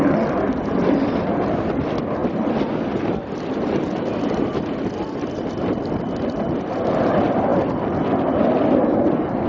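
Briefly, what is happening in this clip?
Jet noise from a MiG-29 fighter's twin turbofan engines as it flies its display at a distance.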